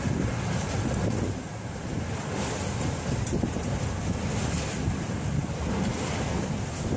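Wind buffeting the microphone: a steady, ragged low rumble that flickers and swells without a break.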